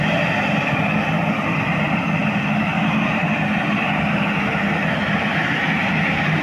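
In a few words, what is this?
wheel loader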